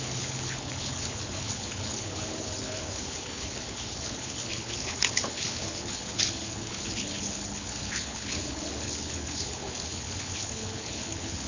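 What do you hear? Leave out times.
Steady rain falling, with a few sharper single drop hits now and then.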